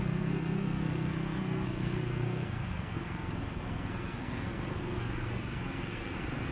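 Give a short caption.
City road traffic heard from a footbridge above: a steady rumble of engines and tyres.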